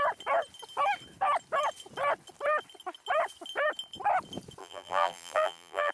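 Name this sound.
dog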